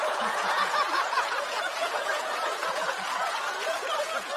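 Studio audience laughing and clapping together after a punchline, many voices' laughter over steady applause, easing off a little toward the end.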